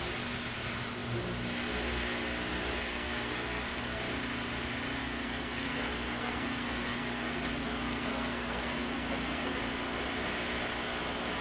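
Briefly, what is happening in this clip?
Front-loading washing machine in its wash cycle.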